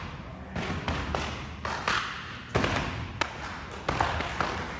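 Jiu-jitsu belts lashing a student's back and gi as he runs a belt-whipping gauntlet: an irregular series of sharp smacks, about two a second.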